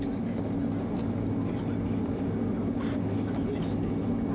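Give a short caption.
Steady low drone of an Airbus A330-200 heard from inside the cabin while it taxis on the ground after landing, its engines running at low power: a constant low hum with a steady tone above it.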